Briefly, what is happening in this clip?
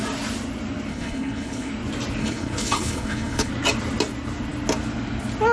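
Kitchen work.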